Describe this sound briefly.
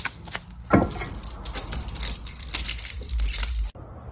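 Kapton tape peeled off its roll in a desktop tape dispenser.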